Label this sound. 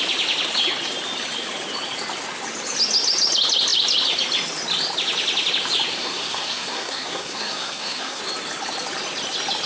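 birdsong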